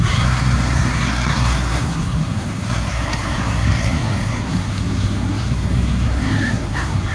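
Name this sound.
engine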